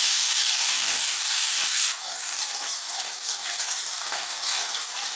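Vanjaram (seer fish) steaks shallow-frying in oil in a nonstick pan on a low flame: a steady sizzle with small crackles and pops. The sizzle drops somewhat in level about one and a half seconds in.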